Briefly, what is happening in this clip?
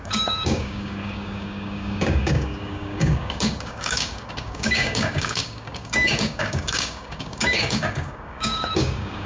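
Bell-Fruit Firecracker fruit machine being played: its electromechanical reels spin and clunk to a stop, with many sharp clicks of the mechanism and buttons over a steady low hum. A few short beeps come from the machine.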